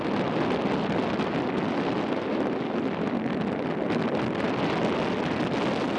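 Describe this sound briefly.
Steady rushing noise of wind on the microphone over open water, unbroken and even throughout.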